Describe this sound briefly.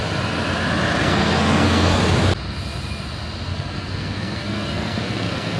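Diesel engines of IVECO Euromidi coach buses driving past one after another. The sound comes as a run of short clips that cut off abruptly, about six of them. Within each clip the engine sound grows louder as the bus comes close.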